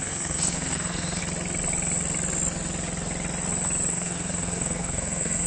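Steady low hum, like a motor, running without change, with a continuous high-pitched insect chorus above it.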